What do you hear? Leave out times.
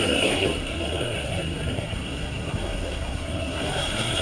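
Gmade Sawback RC scale crawler's brushed electric motor and geared drivetrain whining in spurts as it crawls up rock, with tyre scrapes.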